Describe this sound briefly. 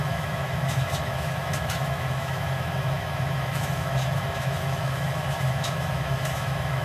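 Lennox SLP98UHV variable-capacity gas furnace running on a call for heat.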